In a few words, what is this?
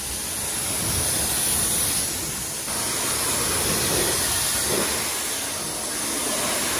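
pressure washer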